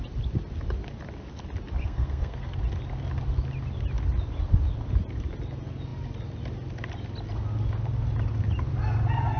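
A rooster crows once, about nine seconds in, lasting just over a second, over a low steady rumble. Faint short ticks and peeps come from ducklings feeding in a plastic basin.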